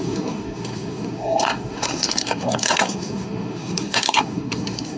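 Writing on a sheet of paper over a hard surface: a few sharp taps and short scratches, the loudest about a second and a half, three and four seconds in, over a faint steady hum.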